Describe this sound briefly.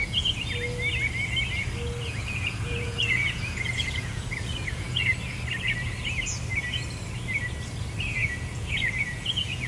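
A chorus of small birds chirping and singing, dense quick chirps one after another, over a steady low rumble.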